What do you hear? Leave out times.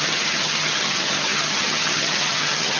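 A steady, even hiss with nothing else standing out in it.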